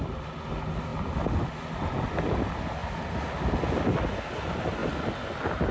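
Engine of a 1975 Ford F750 winch truck running as the truck drives up slowly and passes close by, growing louder as it approaches. Wind buffets the microphone throughout.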